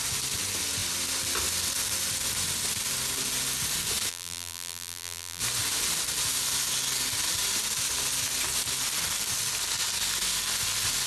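Caul-fat-wrapped meatballs sizzling on a hot enamel griddle plate as they are laid down one after another, the fat frying in a steady hiss that grows a little louder as more go on.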